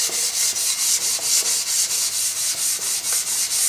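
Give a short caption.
Steel jointer knife held in a sharpening jig, rubbed rapidly back and forth on wet 40-micron 3M abrasive film.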